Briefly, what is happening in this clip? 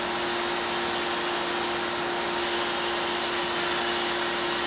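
Vacuum pump for a milling-machine vacuum chuck running steadily: a constant hum with an even hiss of air over it.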